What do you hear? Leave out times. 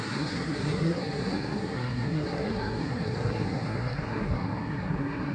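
Sea-Doo GTX personal watercraft running at speed, its engine note wavering up and down as it moves off along the river, with the hiss of its spray and wake.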